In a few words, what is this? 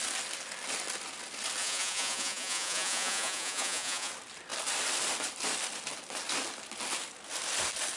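plastic bag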